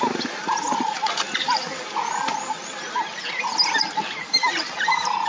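African wild dogs twittering: a busy stream of short, high-pitched chirps and squeaks over a run of short, evenly repeated calls.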